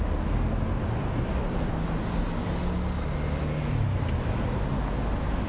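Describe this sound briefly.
Steady city road traffic: cars and taxis driving through a busy intersection.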